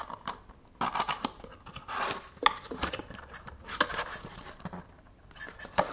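Paperboard carton being worked open by hand: the card scrapes and rustles in short bursts, with a few sharp clicks as the end flap comes free, and the card inner sleeve slides against the box near the end.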